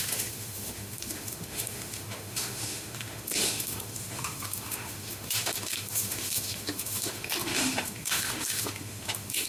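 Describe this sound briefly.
Close-miked sounds of a person eating chicken curry and rice by hand: irregular chewing, biting and crunching, with sharp mouth clicks scattered throughout.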